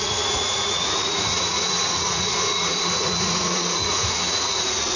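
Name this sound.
RC helicopter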